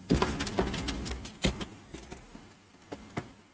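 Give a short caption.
Hands handling and opening a cardboard product box: a scattering of light taps and knocks.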